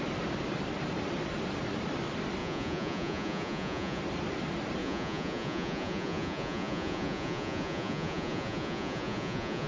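Steady rushing noise inside a Boeing 777 cockpit on final approach: airflow over the flight deck mixed with engine noise, level and unbroken.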